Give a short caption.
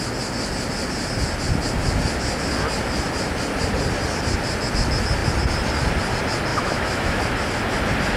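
Steady high chirring of insects with wind on the microphone, while the low rumble of an approaching electric train slowly grows louder.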